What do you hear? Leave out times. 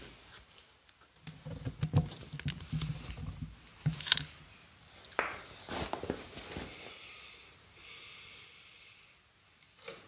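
Knocks, clicks and scraping as parts of a snowmobile's recoil starter are handled and fitted. Later come two faint whirring passes as the new starter rope is drawn slowly out of the recoil.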